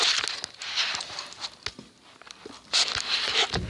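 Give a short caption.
Phone microphone handling noise: rustling and rubbing as the phone is moved about and brushed against clothing, with scattered knocks and clicks.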